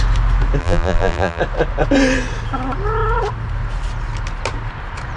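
A hen clucking in a quick run of short notes, then two longer, drawn-out calls. A single sharp click sounds near the end.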